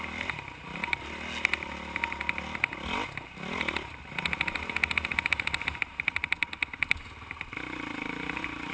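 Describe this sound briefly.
A dirt bike engine running as it is ridden over rough trail, its pitch rising and falling as the throttle is opened and closed. Clatter and sharp knocks from the bike's chassis and suspension come through now and then as it hits bumps.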